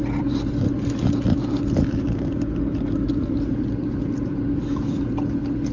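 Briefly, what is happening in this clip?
Steady low hum of a car with its engine running, heard inside the cabin, with faint short clicks and smacks of a dog chewing french fries taken from a hand.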